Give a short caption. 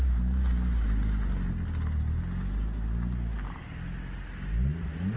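Ford Escort Cosworth rally car's turbocharged four-cylinder idling with a low rumble at the tailpipe.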